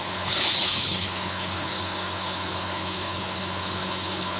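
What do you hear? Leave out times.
Steady multi-tone hum of a running fiber laser welding/cleaning machine's cabinet.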